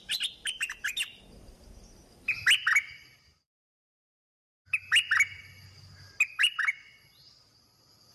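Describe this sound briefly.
Caged bulbul (นกดอกแตง) singing loud phrases of quick, sharp, downward-sliding notes.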